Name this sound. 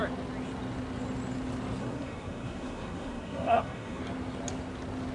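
baseball catch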